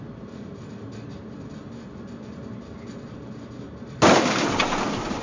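A steady low background hum, then a sudden loud crash a little under four seconds in that fades out over about two seconds.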